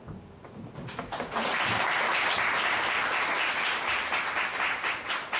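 Audience applauding: clapping begins about half a second in and swells to full applause within another second.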